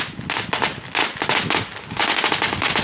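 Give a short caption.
Funke Teufelsfontäne silver-cracker fountain firework burning.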